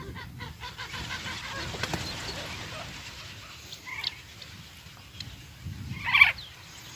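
A flock of sandgrouse calling as it flies in: several short calls, the loudest about six and a half seconds in, over a low rustle.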